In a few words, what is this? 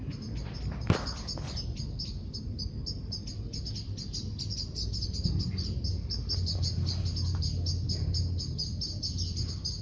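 animal chirping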